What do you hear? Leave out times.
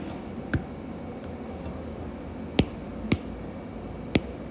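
A stylus tip tapping on a tablet's glass screen: about eight short, sharp taps, irregularly spaced, over a faint steady hiss.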